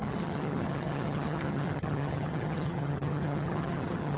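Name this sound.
film soundtrack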